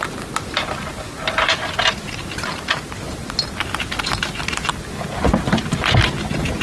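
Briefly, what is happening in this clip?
Pet rats crunching dry pellet food: an irregular run of small, crisp clicks.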